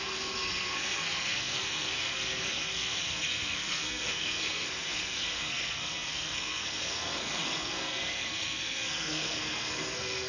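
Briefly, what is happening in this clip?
Handheld angle grinders grinding steel, a continuous harsh grinding noise.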